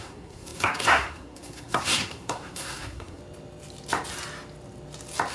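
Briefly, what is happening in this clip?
Kitchen knife slicing through red bell pepper and striking a wooden cutting board.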